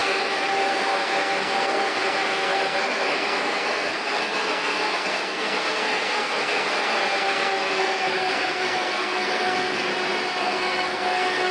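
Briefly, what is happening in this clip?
Steel pipe mill machinery running steadily.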